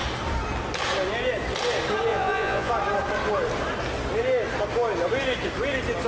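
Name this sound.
punch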